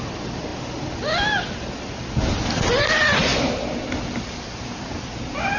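Week-old ragdoll kittens mewing faintly: three short, high, arching mews spaced about two seconds apart. Two sharp clicks come just before the middle mew.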